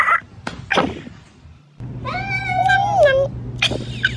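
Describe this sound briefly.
Cats.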